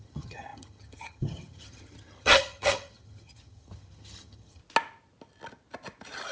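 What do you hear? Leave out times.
Sandpaper rubbing fast back and forth on the inner side walls of a wooden Remington 1100 shotgun stock, in three long bouts with short pauses between them, widening the opening so the stock fits.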